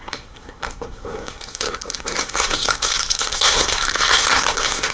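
Foil wrapper of a Panini Prizm basketball card pack being torn open and crinkled by hand. The crackling builds and is loudest in the second half.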